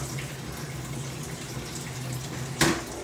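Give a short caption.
Tomato-and-artichoke sauce simmering in a stainless pan, bubbling with irregular sharp pops, over a steady electrical hum from the stove.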